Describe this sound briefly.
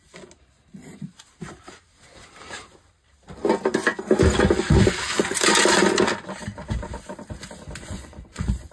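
Gloved hands handling and bending thin sterling silver sheet from weighted candlesticks: scattered clicks, crinkles and light metallic clinks.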